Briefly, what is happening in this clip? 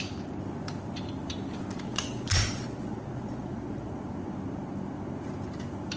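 Plastic table flip clock's time-setting knob turned by hand, its flaps clicking over in quick rattling runs with pauses between.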